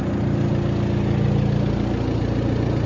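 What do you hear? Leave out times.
Minneapolis-Moline GTA vintage tractor's four-cylinder engine idling steadily.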